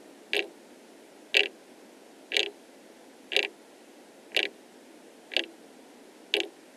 Sound effects > Other mechanisms, engines, machines
Its an old Jura wall clock from the 1970s. Made in Switzerland. Heirloom from grandfather.
anxiety, Clock, tac, tic, Ticking, time, wall-clock